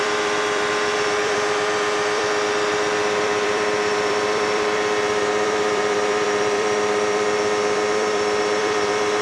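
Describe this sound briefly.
Light aircraft's piston engine and two-blade propeller running steadily in flight, a constant multi-toned drone over a layer of hiss.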